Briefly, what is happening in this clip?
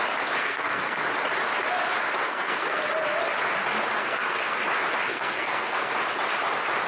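Audience applauding steadily, with a few voices calling out.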